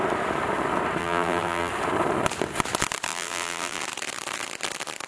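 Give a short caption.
Black Cat Illuminati ground fountain firework burning.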